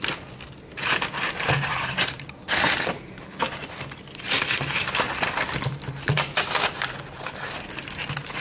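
Tissue paper and cardboard packaging rustling and crinkling in irregular bursts as items are handled and lifted out of a box.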